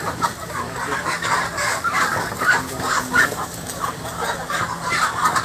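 A large flock of chickens clucking and squawking continuously, many calls overlapping, as the birds are caught and handled by hand.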